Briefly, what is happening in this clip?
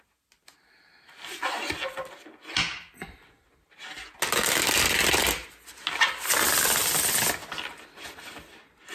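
A tarot deck being shuffled by hand.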